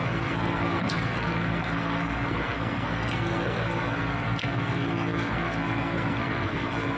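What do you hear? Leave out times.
Mukbang eating sounds: wet chewing and squishing as roast chicken is pulled apart by hand and eaten, with a few short sharp clicks.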